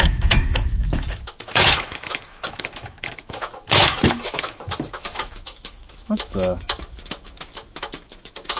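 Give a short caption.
A coil of wire-collated nails being loaded into a DeWalt coil siding nailer: scattered small clicks and rattles of the nails and magazine parts.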